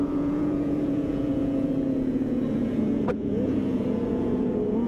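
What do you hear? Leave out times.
Kawasaki ZX-25R's 249 cc inline-four engine running at steady cruising revs. Its pitch eases down and climbs back a few times as the throttle closes and opens, over a constant low rumble of wind and road.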